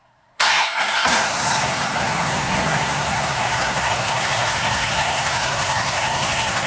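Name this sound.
motorcycle engine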